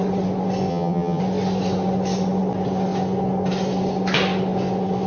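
A steady machine hum at one low pitch, with a few short scrapes or knocks over it, the clearest about two and four seconds in.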